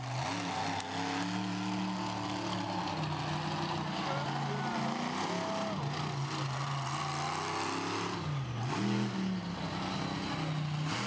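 Avenger monster truck's engine revving hard and changing pitch, rising and falling as the throttle is worked, with a deep drop and a climb back about nine seconds in.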